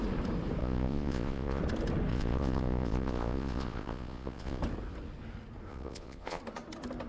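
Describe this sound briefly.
Wind buffeting the microphone and knobbly tyres rolling over sandy dirt as a mountain bike is ridden at speed.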